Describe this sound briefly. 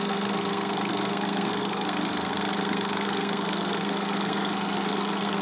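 Film projector running: a steady, even machine hum with hiss underneath.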